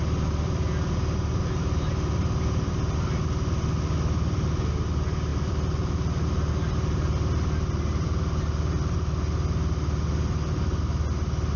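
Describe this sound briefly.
Single-engine light aircraft's piston engine and propeller running at a steady drone in level flight, heard from inside the cockpit.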